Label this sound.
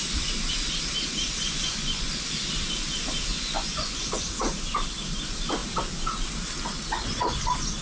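chicken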